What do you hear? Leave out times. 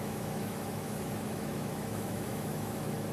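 Gravity-feed spray gun hissing as it sprays paint in a spray booth, over the steady drone of the booth's air system.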